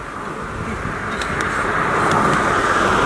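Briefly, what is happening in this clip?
A small kei van passing on the road.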